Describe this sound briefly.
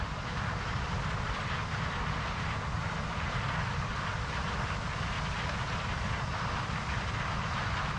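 Steady rushing noise in the field while a John Deere S670 combine harvests.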